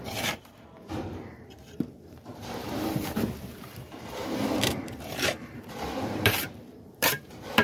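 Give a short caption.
Steel mason's trowel scraping along cement plaster against a wooden straightedge, cutting a groove in irregular rough strokes with short pauses.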